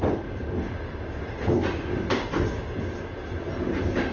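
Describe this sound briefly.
Wheels of a Russian passenger railway car clattering over the rail joints of jointed track, in repeated clusters of sharp knocks over a steady rumble, heard from inside the car's vestibule.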